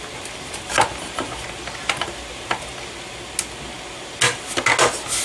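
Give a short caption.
Scattered clicks and knocks of a DVR's board and case being handled and fitted together.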